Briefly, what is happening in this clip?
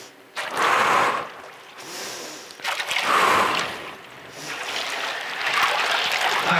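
A man's deep, forceful breaths, close on a headset microphone, as he lowers himself into an ice bath.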